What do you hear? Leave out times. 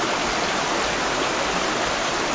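Steady rush of a running stream, an even hiss of flowing water without pauses.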